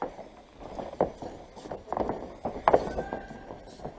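Live ring audio from the fight: several sharp knocks or slaps spread across a few seconds, with brief shouted voices in between.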